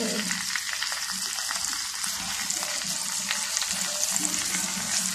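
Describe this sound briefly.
Battered onion rings and cheese pieces deep-frying in hot oil: a steady sizzle thick with fine crackles.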